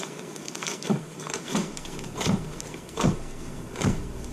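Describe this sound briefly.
Plastic wrap crinkling.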